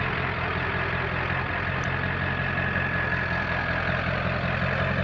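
Ford F-350's 7.3-litre Powerstroke turbo-diesel V8 idling steadily.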